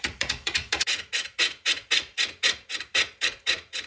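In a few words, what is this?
hand tool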